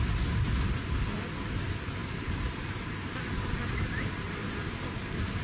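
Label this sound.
insects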